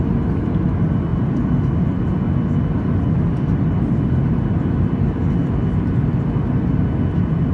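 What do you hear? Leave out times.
Boeing 737-800's CFM56-7B turbofan engines and airflow in flight, heard from inside the cabin over the wing: a steady, even roar, mostly low rumble, with a few faint steady whines on top.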